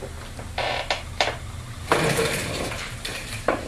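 Metal heat sink and chassis parts inside a ham radio transceiver being handled: a few light metallic clicks, then a longer scraping rustle in the second half and one more click near the end.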